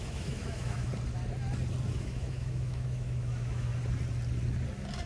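An engine running steadily at one pitch, dropping away about four and a half seconds in.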